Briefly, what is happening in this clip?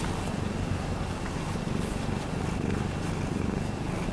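Domestic cat purring steadily while being stroked, close to the microphone.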